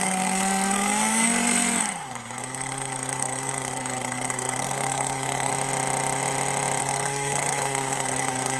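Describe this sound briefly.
Small nitro glow engine of a Thunder Tiger SSK RC monster truck running on the bench.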